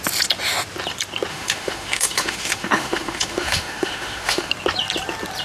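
A person slurping noodles into the mouth, then chewing with wet mouth clicks and lip smacks coming irregularly, several a second.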